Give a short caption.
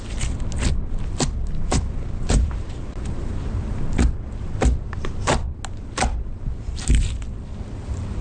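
Hands kneading, folding and pressing a clear slime mixed with eyeshadow and lipstick, giving irregular sharp clicks and squelches as it is worked.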